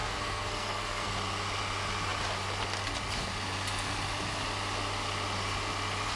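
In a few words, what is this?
engine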